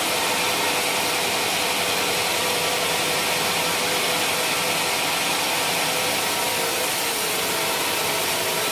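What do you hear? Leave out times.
Band sawmill blade ripping lengthwise through a wadang (Pterospermum javanicum) log: a steady, loud sawing noise with the machine's motor running beneath it.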